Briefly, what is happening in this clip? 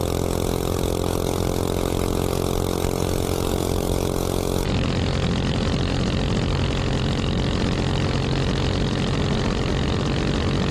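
A Coleman CC100X mini bike's 179cc single-cylinder snowblower engine running with no exhaust pipe at full throttle.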